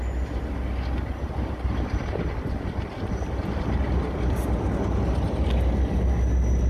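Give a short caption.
Two coupled diesel locomotives running past with a low engine rumble that grows louder as they draw close, loudest as they pass beneath.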